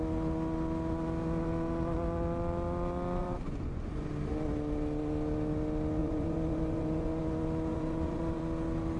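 Motorcycle engine pulling under way, its pitch slowly rising as it accelerates. There is an upshift about three and a half seconds in that drops the pitch, and a shorter change near the end.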